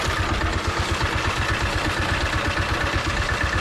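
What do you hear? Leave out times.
Small engine of a Kawasaki K-767 backpack power sprayer running with a fast, even firing beat.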